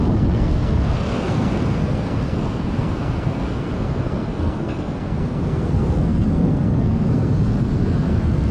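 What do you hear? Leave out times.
Wind buffeting the microphone.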